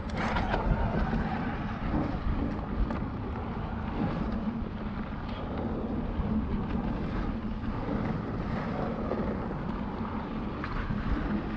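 Wind rushing over the camera microphone and tyres rolling on a dirt trail as a mountain bike is ridden, with a few brief clatters from the bike over bumps.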